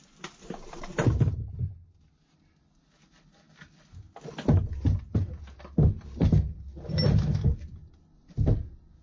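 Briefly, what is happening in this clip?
Irregular knocks and thuds of a Nissan Leaf electric motor unit on a wooden dolly being moved and shifted into place under a car.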